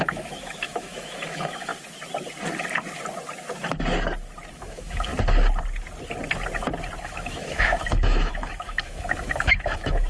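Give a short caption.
Kayak paddle strokes in calm creek water.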